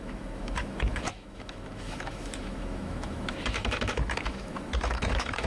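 Typing on a computer keyboard in quick bursts of keystrokes, with a pause of about two seconds early on before a second run of typing.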